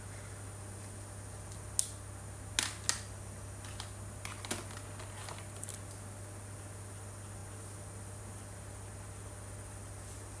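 A cluster of sharp plastic clicks and light clatter as acrylic paint markers are capped, put back and picked out of their set: three louder clicks close together, then several softer ones over the next three seconds. A steady low electrical hum and hiss lie underneath.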